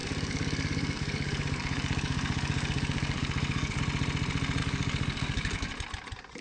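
Small single-cylinder lawn mower engine, run with its shroud off and flywheel exposed, running steadily; about five and a half seconds in its firing slows and it stops, a second later.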